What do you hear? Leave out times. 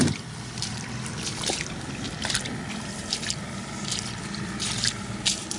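A small boat being pulled by hand through shallow water against a muddy bank.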